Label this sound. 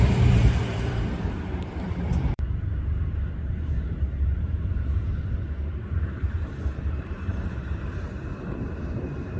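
semi truck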